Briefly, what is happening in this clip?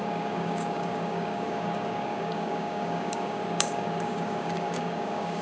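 Steady mechanical hum with several fixed tones, with small clicks and taps from a smartphone being handled on a workbench.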